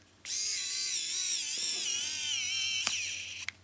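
Wowstick cordless electric precision screwdriver whining as it drives a tiny screw into a plastic housing. It starts about half a second in and runs for about three seconds, its pitch wavering and sagging a little before it stops.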